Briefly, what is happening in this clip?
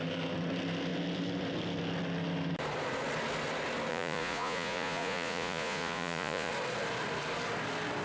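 Dirt modified race cars' V8 engines running at speed around the oval, a loud steady mass of engine noise.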